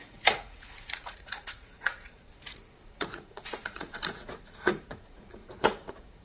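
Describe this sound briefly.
Plastic clicks and rattles as a cassette is fitted into the open cassette door of a Klaudia 2 RMS 801 radio-cassette recorder and the door is pushed shut.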